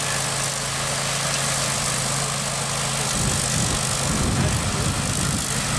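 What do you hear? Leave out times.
Grillo Climber 9.22 ride-on mower's 22 hp engine running steadily under load as its deck cuts through tall dry grass, a constant low drone.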